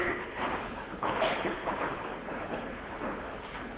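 A few short knocks and rustles of people moving about on a stage, with a low steady hum of the hall behind them.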